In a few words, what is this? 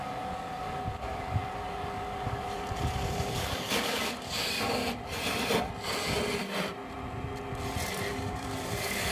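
wood lathe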